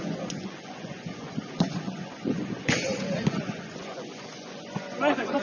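A football is struck once, hard, about one and a half seconds in, giving a single sharp thump. Faint shouts of players on the pitch are heard around it.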